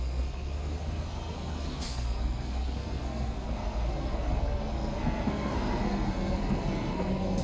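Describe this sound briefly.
Hong Kong Light Rail trains: one light rail vehicle running away from the stop, its rumble easing off.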